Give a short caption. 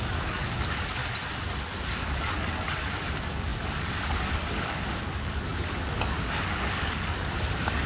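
Wind rumbling on the microphone over small waves splashing and lapping against a concrete boat ramp and around a pickup truck backed into the water.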